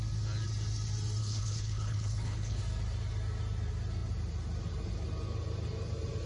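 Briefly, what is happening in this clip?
Steady low rumble of a Union Pacific empty coal train rolling past at a grade crossing, its empty coal hoppers going by, heard from inside a car.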